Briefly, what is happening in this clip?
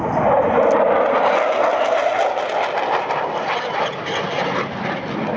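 CF-18 Hornet fighter jet's twin General Electric F404 turbofans, with loud, continuous jet noise as it flies past and banks into a climb.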